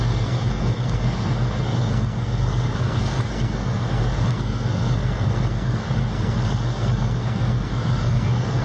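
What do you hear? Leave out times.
Tour boat's engine running steadily with a low hum, under a constant rush of water and wind.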